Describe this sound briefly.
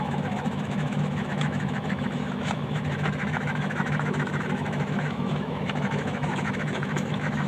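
Colored pencil scratching across paper in repeated strokes as a page is colored in, with a few light ticks of the pencil tip. A steady low hum runs underneath.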